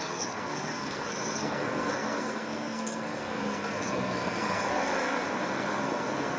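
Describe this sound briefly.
Emergency-vehicle siren wailing.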